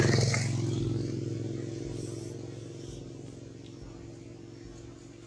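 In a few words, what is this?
vehicle engine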